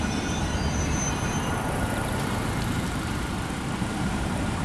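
Road traffic: cars and a pickup driving across a railroad grade crossing, a steady rumble of engines and tyres.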